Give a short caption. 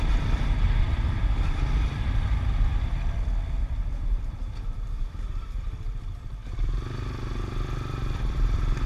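Yamaha Sniper 150's single-cylinder four-stroke engine running while the motorcycle is ridden, its pitch rising and falling several times as the rider speeds up and eases off. Wind rumble sits underneath on the handlebar-mounted camera's microphone.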